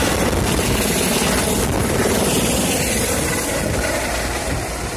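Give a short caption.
Helicopter lifting off close by, its rotor and engine loud and steady.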